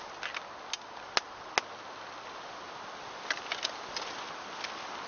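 Small campfire crackling: scattered sharp snaps over a soft, steady hiss.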